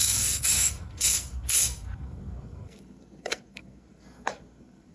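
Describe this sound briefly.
Small plastic parts of a scale RC truck accessory being handled and clicked into place, with rubbing and sharp clicks throughout.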